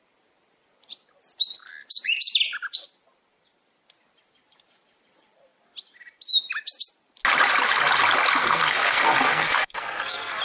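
Forest birds chirping and whistling in short, high sweeping calls, in two clusters with dead silence between them. About seven seconds in, a steady rushing hiss of outdoor ambience comes in, and a few more chirps sound over it near the end.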